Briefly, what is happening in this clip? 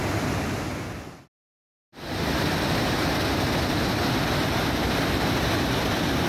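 Savica waterfall pouring into its plunge pool.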